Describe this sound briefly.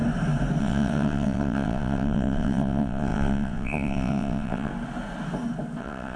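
Ice hockey scramble in front of the net.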